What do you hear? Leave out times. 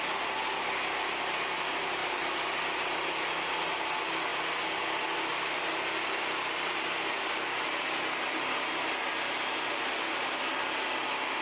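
Small gasoline engine of a portable band sawmill running steadily as it drives the band blade.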